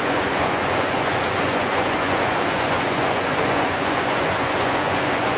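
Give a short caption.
Steady rain falling on corrugated metal roofs and a wet lane: an even, unbroken hiss with no distinct drops or knocks.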